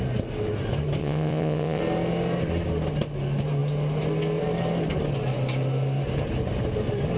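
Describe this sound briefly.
Rally car engine heard from inside the cabin at stage pace.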